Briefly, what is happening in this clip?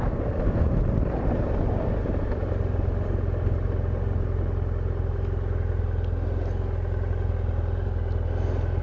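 Adventure motorcycle engine running at low revs as the bike creeps along a dirt track to the edge of the crop.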